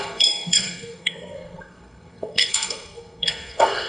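Steel open-end wrench clinking against a hydraulic hose fitting on a tractor loader valve as the line is worked loose. Sharp metallic clinks with a short ring: about three in the first second, then a pause, then three or four more near the end.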